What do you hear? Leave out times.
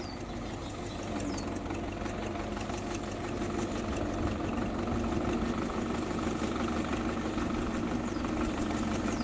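A farm tractor's engine running steadily as it creeps forward with a hay bale lifted high on its front loader.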